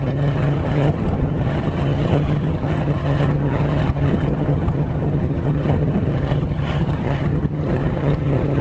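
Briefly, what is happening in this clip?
2015 KTM 690 Enduro's single-cylinder engine pulling the bike along a dirt trail, rough and loud under throttle.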